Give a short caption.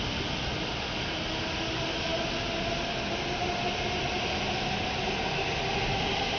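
W7 series Shinkansen train pulling out and gathering speed, with a whine from its traction motors that rises slowly in pitch over the running noise of the passing cars.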